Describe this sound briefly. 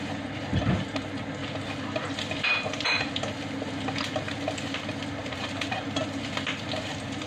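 Sliced garlic sizzling in oil in a wok, stirred with wooden chopsticks that click and scrape against the pan.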